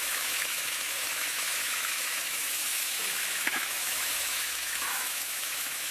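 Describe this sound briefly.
Goat meat pieces sizzling steadily as they fry in hot oil in a wide metal pan.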